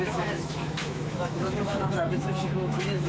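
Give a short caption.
Steady low drone of a ČD class 814.2 RegioNova diesel railcar's engine running at a station stop, heard from inside the car. Passenger voices and scattered light knocks sound over it.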